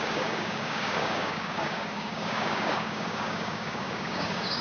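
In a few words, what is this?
waves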